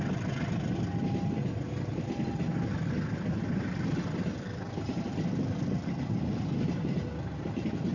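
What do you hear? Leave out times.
Passenger train coaches rolling past close by: a loud, steady rumble and clatter of steel wheels on the rails.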